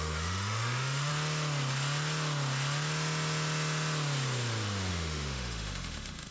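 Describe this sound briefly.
Ford Transit 2.5 diesel engine catching and running, blipped a few times.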